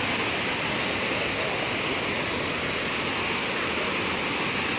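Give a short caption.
Tall waterfall, water crashing steadily into its plunge pool as an even, unbroken rush.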